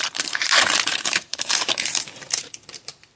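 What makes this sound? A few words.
foil wrapper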